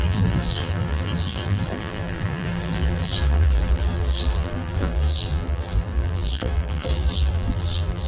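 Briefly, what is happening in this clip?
Small birds chirping over and over above a low steady rumble. A few sharp snips of kitchen scissors cutting a small raw fish come through.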